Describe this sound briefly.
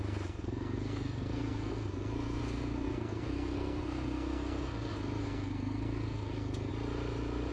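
Enduro motorcycle engine running steadily while riding, its note holding fairly even throughout.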